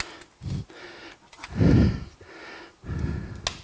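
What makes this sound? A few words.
hammer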